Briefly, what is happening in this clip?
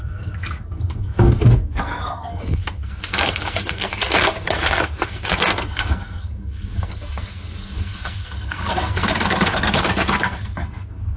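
Drip filter coffee machine being set up by hand: a run of clicks, knocks and clatter from its lid, water tank and glass carafe.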